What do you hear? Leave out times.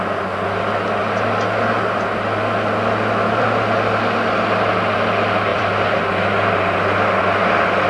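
Articulated dump truck's diesel engine running steadily as the truck drives closer, growing gradually louder.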